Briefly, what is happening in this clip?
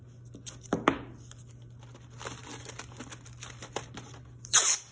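Masking tape ripped off the roll one piece at a time and pressed and wrapped over crumpled aluminium foil, with the foil crinkling under the hands.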